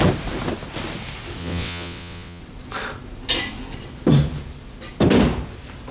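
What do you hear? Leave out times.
Louvred closet doors being opened and shut, with wooden knocks and clatters.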